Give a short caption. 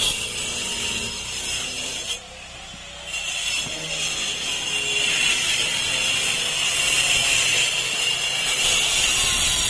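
Electric angle grinder cutting a groove into a masonry wall to chase in concealed wiring, its motor whine wavering as the disc bites into the brick.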